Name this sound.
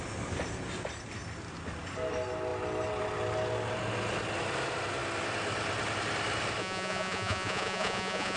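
train horn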